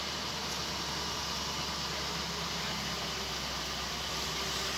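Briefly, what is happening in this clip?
Heavy diesel machinery engine running.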